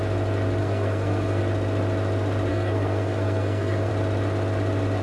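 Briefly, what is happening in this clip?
Miele Softtronic W 435 front-loading washing machine on a Delicates wash, its drum motor humming steadily as the drum turns the sudsy load, with a few faint ticks.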